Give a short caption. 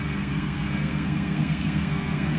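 International Harvester tractor engine running steadily under load.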